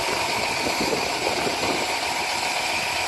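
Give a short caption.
Diesel engines of a concrete mixer truck and a concrete pump truck running steadily at idle, with a steady high whine over the engine noise.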